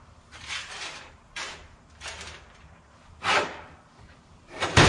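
Metal transmission parts being handled on a workbench: several short scrapes and a louder sliding scrape, then a heavy metal clunk near the end as a part is set down or dropped.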